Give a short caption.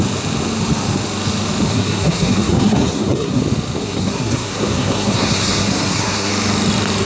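Semi-automatic hydraulic double-die paper plate machine running with a steady hum, with a few sharp knocks and clatter of its dies and paper sheets during pressing.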